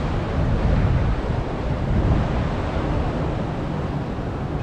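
Rocky mountain stream rushing and splashing over boulders: a steady, even rushing noise.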